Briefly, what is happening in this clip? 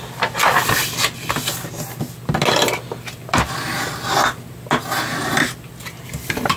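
Printed sheets of paper being folded, creased and stacked into a booklet by hand: irregular rustles, swishes and scrapes of paper against paper and the desk.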